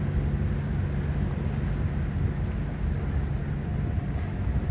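A steady low engine rumble. Three short, high chirps, most likely a bird, come about one and a half to three seconds in.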